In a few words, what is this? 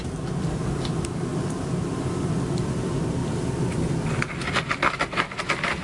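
cat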